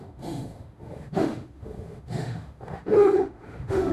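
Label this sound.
tiger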